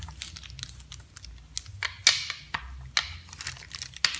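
Plastic cling wrap crinkling and crackling as a rolling pin presses dough flat beneath it, with irregular sharp clicks over a low rumble from the rolling pin on the mat.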